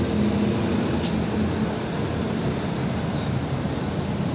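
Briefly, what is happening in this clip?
Diesel engine of a large intercity coach bus running as the bus pulls out and drives close past.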